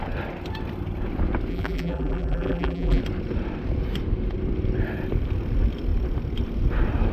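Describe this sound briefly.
Mountain bike rolling downhill on a dirt singletrack: steady tyre noise on the dirt with scattered rattles and clicks from the bike, getting louder as it picks up speed.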